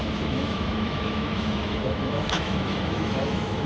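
Steady low hum of machinery in a factory hall, with a faint thin whine coming in about half a second in and a single short click about two seconds in.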